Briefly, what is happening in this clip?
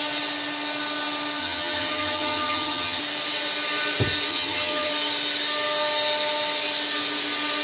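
Workshop machinery running steadily.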